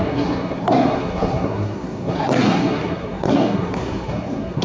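A padel rally: five sharp hits of the ball, irregularly spaced about one to one and a half seconds apart, each ringing on briefly in the hall.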